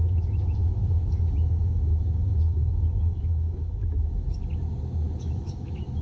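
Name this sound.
rumble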